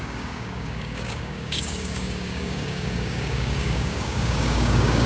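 A motor vehicle's engine rumbling and growing steadily louder, as if it is coming closer, with a brief hiss about two seconds in.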